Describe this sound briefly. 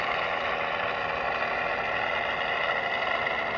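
Small radio-controlled model diesel locomotive running slowly along its track, a steady whine of several tones from its electric drive and gears.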